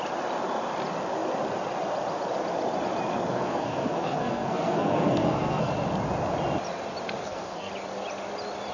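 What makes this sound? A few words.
golf club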